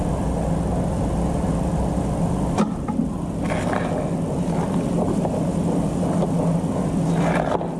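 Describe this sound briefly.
A motor running steadily with a low, even hum.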